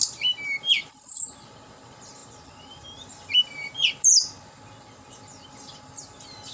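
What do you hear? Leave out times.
Hill blue flycatcher (tledekan gunung) singing.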